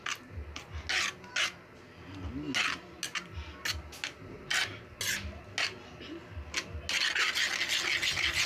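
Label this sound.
utensil on pan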